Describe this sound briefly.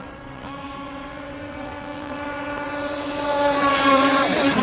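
A radio-controlled model boat's motor running at a steady pitch, growing louder as the boat comes closer.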